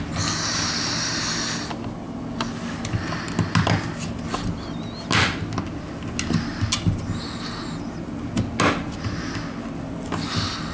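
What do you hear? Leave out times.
Handling noise from a smartphone being worked on by gloved hands: scattered sharp clicks and taps of small parts against the phone's frame.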